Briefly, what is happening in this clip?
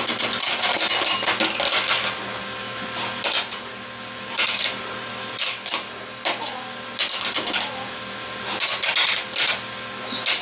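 Small aluminium baking tins clinking and knocking against a metal tray and against one another as they are greased with a brush and oil: irregular clusters of light metallic clicks with short pauses between them.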